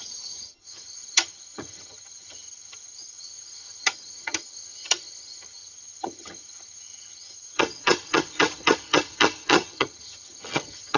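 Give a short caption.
Sharp, irregular blows of a tool on bamboo.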